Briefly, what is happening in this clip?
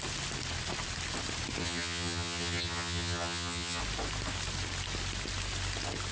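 Light rain falling on a surface: a steady hiss dotted with many small scattered drop ticks, over a faint low rumble.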